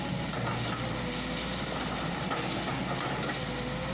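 Kobelco crawler excavator working: its diesel engine running steadily, with mechanical clatter and rattling from the machine.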